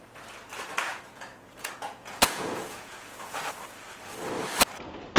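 Umarex Glock 19 CO2 BB pistol (a .177 non-blowback pistol) firing sharp single shots: three loud cracks, about 2 s in, 4.6 s in and just before the end, the last the loudest. Lighter knocks and clatter in between are BBs striking and toppling the soda cans.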